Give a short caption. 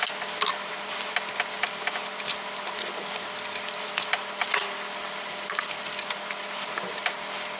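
Irregular small metallic clicks and taps as a sterling silver petrol lighter's parts are worked with a wire pick and pliers.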